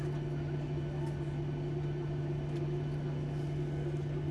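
Steady droning hum inside a Boeing 737 cabin parked at the gate, with a strong low tone running under it: the cabin air-conditioning running after the engines have been shut down.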